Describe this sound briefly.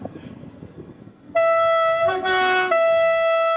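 Orange TGV Sud-Est high-speed train rolling slowly over the tracks with a steady rumble.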